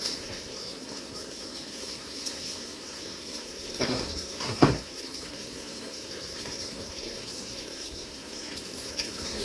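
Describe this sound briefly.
Steady sizzle of fish frying in an electric deep fryer, over a low steady hum, with a few short knocks and clatters.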